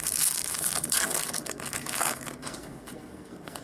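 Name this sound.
foil wrapper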